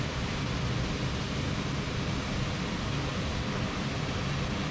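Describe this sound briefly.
Steady rush of fast-flowing river water.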